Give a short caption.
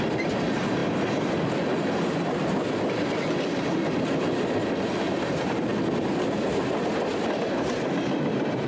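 Freight cars (tank cars, covered hoppers and autoracks) rolling past close by: a steady rumble of steel wheels on rail.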